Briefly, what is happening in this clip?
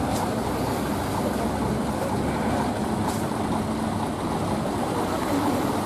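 Large vehicle engines idling with a steady low hum, among them buses and a police truck, under street traffic noise.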